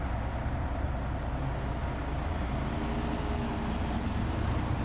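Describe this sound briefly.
American LaFrance ladder truck's engine running as the fire engine pulls out of the station bay, over a steady hiss of cars passing on a wet road.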